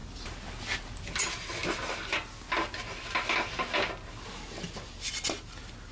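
Pieces of wood being lifted, moved and set down on a wooden workbench top: a scattered series of knocks and clatters, with light scraping between them.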